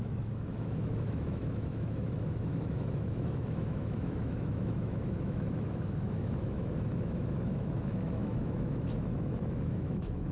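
Small engine of a motorized towing unit (motosobaka) running steadily while it tows sleds over a packed snow road, mixed with the steady low rumble of the sled moving over the snow.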